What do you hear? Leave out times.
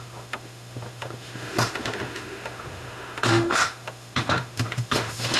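Irregular sharp clicks and knocks of objects being handled on a desk.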